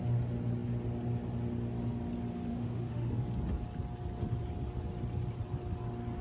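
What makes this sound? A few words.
outboard motor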